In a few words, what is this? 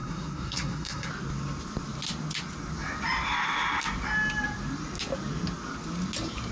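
bean snapping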